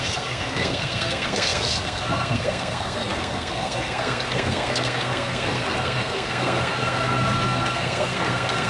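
Speedboat's outboard motor running slowly, a steady low hum, with water trickling and lapping along the hull.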